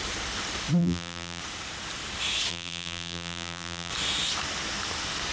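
Beef sizzling on an electric grill pan: a steady hiss that swells from about two seconds in, with small crackles and pops of spitting fat. About half a second in, a man's short falling hum cuts through.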